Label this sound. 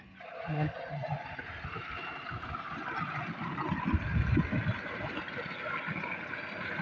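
water outflow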